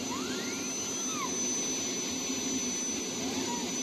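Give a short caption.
Offshore catamaran powerboat's engines running at low speed, a deep rumble under a steady high-pitched whine.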